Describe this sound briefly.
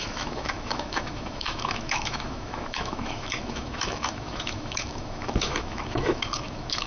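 Close-up mouth sounds of two people eating chicken adobo and rice with their hands: wet chewing and lip smacking, with many short sharp clicks.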